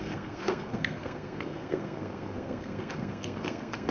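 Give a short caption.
Close-miked chewing of a mouthful of rice eaten by hand, with scattered small clicks of the mouth and fingers over a faint steady background hum.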